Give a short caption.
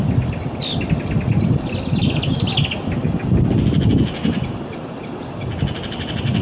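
Small birds singing and chirping, with repeated high trills, over a low rumble.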